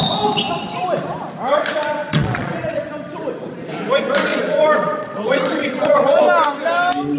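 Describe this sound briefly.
Basketball bouncing on a hardwood gym floor among shouting voices and sharp knocks, echoing in a large gym.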